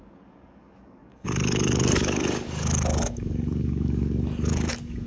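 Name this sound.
cat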